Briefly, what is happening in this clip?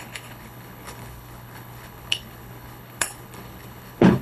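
A handful of sharp metal taps and clicks from a mesh flour sieve being handled and knocked over a stainless steel mixing bowl while cake flour is sifted in.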